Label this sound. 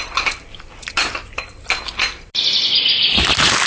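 sound effect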